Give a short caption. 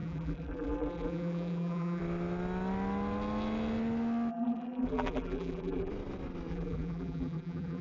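Yamaha MT-09 SP's three-cylinder engine heard on board, revving up and falling back as the rider works the throttle and gears through a string of bends.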